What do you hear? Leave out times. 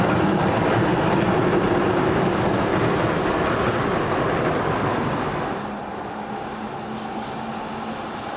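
SGP E1 tram with its C3 trailer passing close by, its wheels rumbling on the street rails with a few clicks over the track.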